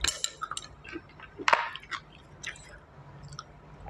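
Close-miked eating sounds: wet mouth smacks and chewing on boiled field-snail meat taken off a toothpick, with a string of sharp clicks, the loudest about two seconds in.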